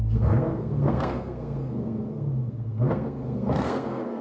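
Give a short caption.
Dodge Challenger R/T's 5.7-litre HEMI V8 idling steadily.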